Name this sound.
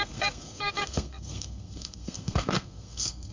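metal detector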